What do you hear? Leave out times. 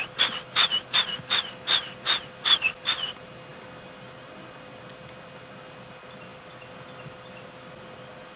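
Stierling's wren-warbler calling.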